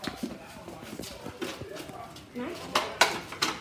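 Hurried footsteps and knocks of a handheld phone being carried on the move, with a quick run of sharper steps about three seconds in.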